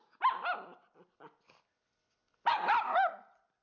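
Miniature schnauzer puppy barking: two short bursts of high barks that rise and fall in pitch, the first about half a second in and the second near three seconds in.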